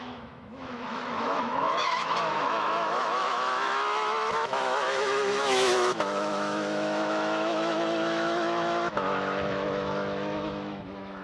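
Porsche 911 rally car's flat-six engine at full throttle, climbing in pitch as it approaches, with a brief loud burst of noise as it passes close about five and a half seconds in. It then pulls away with two upshifts, the pitch dropping each time, and fades near the end.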